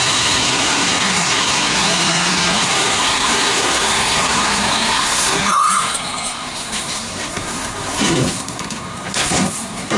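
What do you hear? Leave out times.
CCC McNeilus rear-loader garbage truck's diesel engine running.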